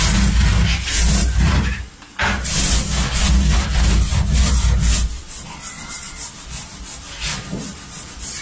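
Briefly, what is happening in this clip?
A brush scrubbing back and forth over a gum-oil print on paper in quick repeated strokes, coming in bursts with short pauses, as the excess oil paint is cleaned off the first layer.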